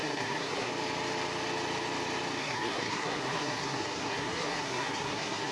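Small petrol engine driving a wood chipper, running steadily at working speed.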